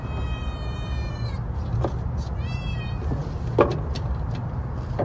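A cat meowing twice in a high voice: one long, slightly falling meow, then a shorter one. A sharp knock about four seconds in is the loudest moment.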